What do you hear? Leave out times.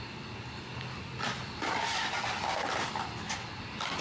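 Blind-box packaging being handled: cardboard and wrapping rustling and crinkling in short bursts.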